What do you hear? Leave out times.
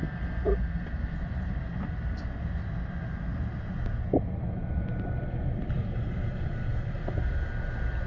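Underwater ambience in a deep diving pool heard through a submerged camera: a steady low rumble with faint steady tones above it and a few small sharp clicks scattered through.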